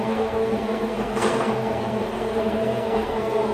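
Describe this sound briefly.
Elevator car travelling down its shaft: a steady hum from the drive and car.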